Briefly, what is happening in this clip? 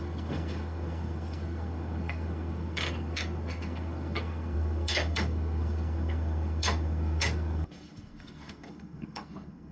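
Light clicks and clinks of small metal parts and hand tools being handled while assembling a motorcycle's front end.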